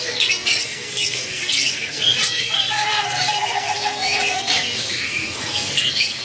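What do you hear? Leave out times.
Many caged domestic canaries chirping and twittering at once: a dense, continuous chorus of short, overlapping high calls.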